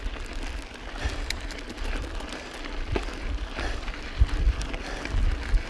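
Mountain bike rolling over a loose gravel trail: tyres crunching and the bike rattling, under a low rumble of wind buffeting the microphone, with a couple of heavier bumps about four and five seconds in.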